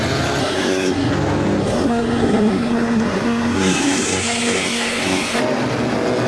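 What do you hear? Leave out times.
Several Hornet-class race car engines running together around the short oval, their pitches rising and falling as the cars pass.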